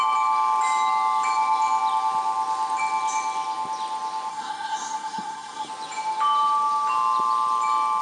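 Tubular wind chime ringing as its tubes are struck, several long notes sounding together and wavering as they die away; a fresh, louder strike comes about six and a half seconds in.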